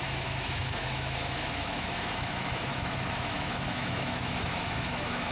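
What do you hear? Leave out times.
Large band sawmill driven by a lorry engine, running steadily as a teak plank is fed past the blade. It gives a constant engine drone with no breaks or changes.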